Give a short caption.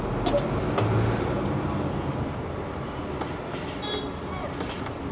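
Heavy goods lorry driving slowly in traffic, heard from inside the cab: a steady engine and road rumble with a few light clicks.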